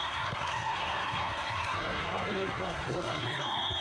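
Indoor volleyball match in a large echoing hall: many voices, short squeaks of sneakers on the court floor, and a sharp knock of the ball being played about half a second in.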